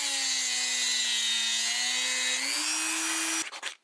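A high-speed rotary tool with a cut-off wheel whines as it cuts a nylon standoff. Its pitch sags as the wheel bites into the nylon and climbs back shortly before the motor sound cuts off near the end.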